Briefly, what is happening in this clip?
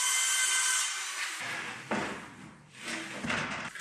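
Handheld circular saw cutting through a wall panel, its blade whining steadily.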